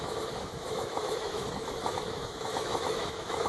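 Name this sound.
train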